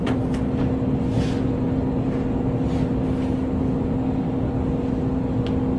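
A steady low electrical hum, with a few faint short rustles and taps as cloth pants are smoothed out on sheets of paper.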